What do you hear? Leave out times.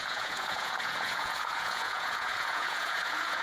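Hot cooking oil sizzling and bubbling in a wok as a whole deep-fried chicken is lifted out with a wire strainer.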